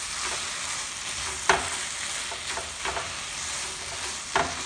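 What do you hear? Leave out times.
Tomato and scrambled egg frying in a nonstick pan.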